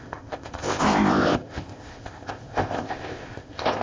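A book-mail package being torn open: one loud tear of packaging about a second in, then light rustling and scraping of the wrapping.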